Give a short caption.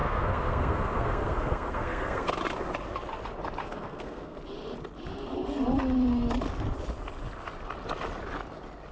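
Wind buffeting the microphone and ride noise from an electric scooter under way.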